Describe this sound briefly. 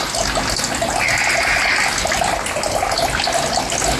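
Water trickling and splashing steadily into a garden koi pond, over a low steady hum.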